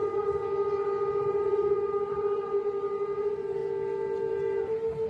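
Several horns blown together in one long held blast, sounding two steady notes at once. The lower note drops out about four and a half seconds in and the higher stops near the end.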